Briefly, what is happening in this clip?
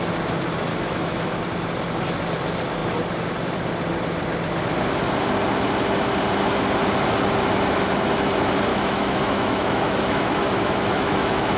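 Fire truck engine running steadily under a haze of noise.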